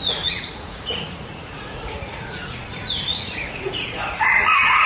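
Two short high bird chirps about three seconds apart, then a rooster crowing loudly near the end.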